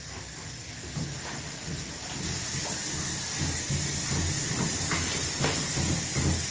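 Steady high-pitched hiss of escaping steam that grows louder, with soft irregular low knocks underneath.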